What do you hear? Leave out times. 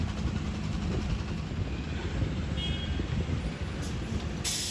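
Diesel engines of a Cat mini excavator and a dump truck running steadily with a low drone.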